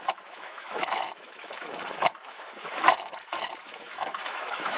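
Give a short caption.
Coxless four rowing shell under way.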